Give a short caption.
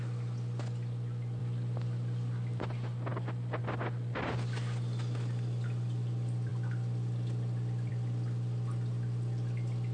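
Aquarium filter running: a steady low hum with water pouring and trickling into the tank.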